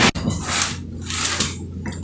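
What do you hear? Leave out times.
A pot of fish stew at a rolling boil on a gas stove, with a steady rushing noise.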